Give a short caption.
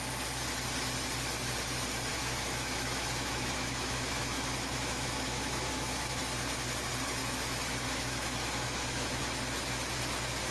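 Large sawmill band saw running steadily as its blade rips lengthwise through a teak log: a loud, continuous machine drone with a steady low hum.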